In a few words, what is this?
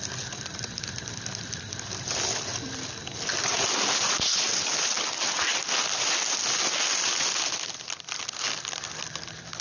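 grass rustling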